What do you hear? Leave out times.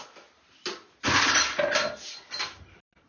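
Household handling noises: a few short knocks and bumps.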